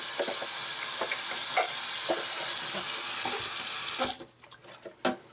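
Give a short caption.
Bathroom faucet running steadily into the sink, with scattered knocks of the plastic parts of an AquaClear hang-on-back aquarium filter being handled.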